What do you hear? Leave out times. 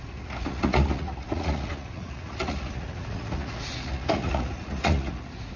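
Front-loader recycling truck with a Curotto-Can arm emptying carts one after another: the diesel engine runs steadily under repeated clanks and bangs as the carts are lifted, shaken and knocked against the hopper.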